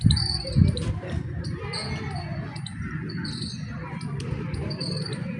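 Short high chirps repeating every half second to a second over a steady low rumble, with two dull thumps about half a second and half a second in.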